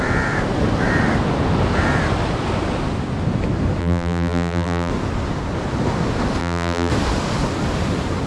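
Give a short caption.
Birds cawing in runs of short harsh calls, three bursts of about five, nine and three calls, over a steady rushing noise of wind and water.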